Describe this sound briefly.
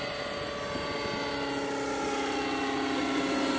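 Radio-controlled scale helicopter in flight: a steady whine of motor and rotor made of several tones whose pitch slides down and back up as it flies about.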